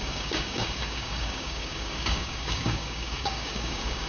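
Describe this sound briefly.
Metal spoon clinking against a stainless steel mixing bowl while seasonings are spooned in and small jars handled: scattered light clicks and taps.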